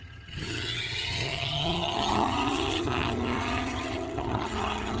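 BMW X3 M40i's B58 turbocharged 3.0-litre inline-six pulling away hard from idle, its pitch climbing steadily. The pitch drops at an upshift about two and a half seconds in and again about a second and a half later, then climbs again each time.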